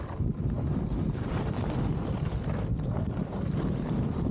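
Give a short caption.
Wind rushing over a skier's camera microphone during a fast downhill run, mixed with the skis sliding and scraping over packed snow.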